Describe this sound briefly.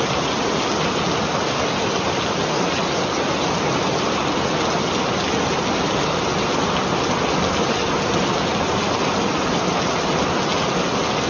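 A steady, even hiss like heavy rain.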